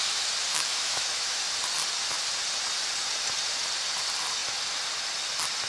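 Steady hiss of the aircraft's radio and intercom audio feed between transmissions, with a few faint clicks.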